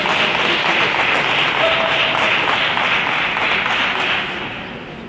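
Arena crowd applauding a won point in a table tennis match, many hands clapping at once, dying away about four and a half seconds in.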